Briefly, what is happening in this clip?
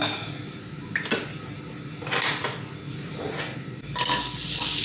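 A few sharp knocks of things against a wok.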